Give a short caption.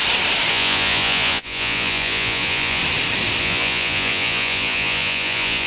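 Hail mixed with rain pelting a paved street and the rooftops, a dense steady hiss.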